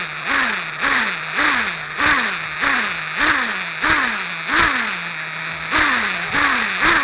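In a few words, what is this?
nitro RC engine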